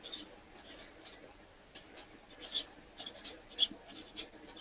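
Marker pen writing on paper: a quick run of short scratchy strokes, a few a second, as letters are drawn.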